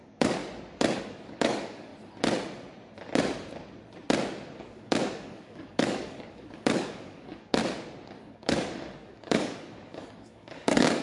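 Aerial fireworks display: shells bursting in quick succession, a sharp bang roughly every three-quarters of a second, each trailing off in an echo. The loudest bang comes near the end, followed by a brief lull.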